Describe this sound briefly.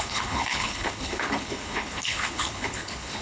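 Close-miked biting and chewing of chewy braised beef skin in chilli oil: a run of wet mouth clicks and smacks.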